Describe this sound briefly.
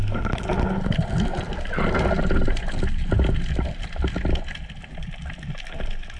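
Underwater sound picked up through an action camera's housing: water moving and gurgling.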